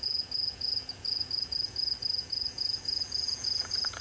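A cricket chirping in a steady high-pitched pulse, about six chirps a second, over a low background rumble.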